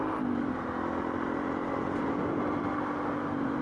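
Motorcycle engine running under way; its note drops about half a second in, then holds steady as the bike picks up speed.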